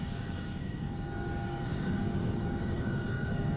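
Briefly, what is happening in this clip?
CH-47 Chinook helicopter heard from inside its cabin with the rear ramp open: its twin turboshaft engines and drive train give a loud, steady whine with several high tones over a heavy low rumble.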